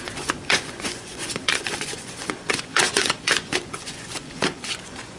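A tarot deck being shuffled by hand: an irregular string of crisp card snaps and clicks, the sharpest about two and a half seconds in and near the end.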